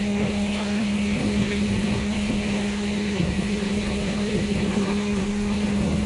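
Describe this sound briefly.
Car engine and road noise while driving at a steady speed: an even hum with overtones under a hiss that grows slightly louder.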